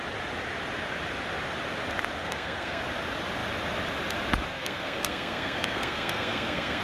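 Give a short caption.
Steady rush of falling and cascading water from a waterfall and a rocky stream.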